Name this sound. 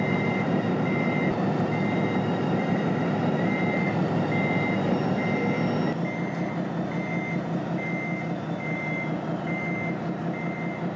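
reversing alarm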